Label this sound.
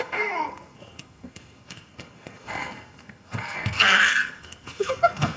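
baby laughter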